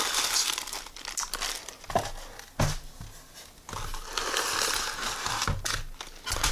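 Plastic air-pillow packing and a white padded poly mailer crinkling and rustling as they are handled and lifted out of a cardboard box, with a few short knocks against the box in between.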